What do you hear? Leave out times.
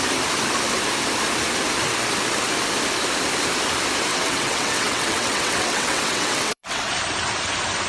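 Water rushing and splashing steadily down a rocky waterfall cascade.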